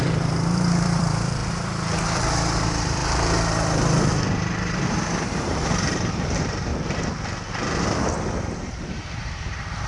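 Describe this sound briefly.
Motor scooter engine running on the move, with rushing wind on the microphone.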